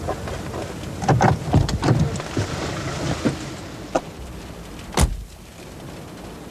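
A passenger getting out of a car: the door latch clicking open and a few knocks and rustles, then the car door shut with one hard bang about five seconds in.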